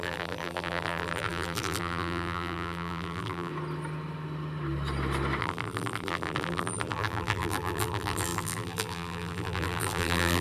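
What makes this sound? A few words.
bulldozer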